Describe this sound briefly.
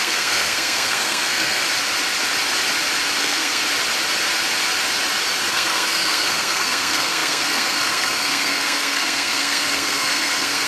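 Power drill running steadily under load, boring out the rivet that holds the front lower ball joint to the suspension arm of an MG F / MG TF.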